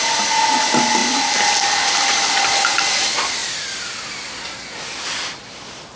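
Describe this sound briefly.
A steady background hiss with a faint whine, and a few light clicks and scrapes of plastic as a small plastic bottle is pulled out of a plastic tube set in gravel.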